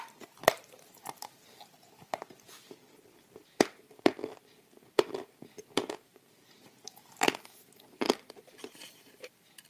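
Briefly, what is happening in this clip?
Close-miked biting and chewing of Turkestan wafer slabs: irregular sharp, crisp crunches throughout, with quieter chewing between them.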